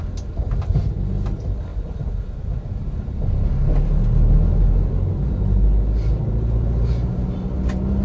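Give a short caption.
A buggy being towed behind a Pajero TR4 on the move: a low road rumble that swells and eases, with scattered rattles and knocks.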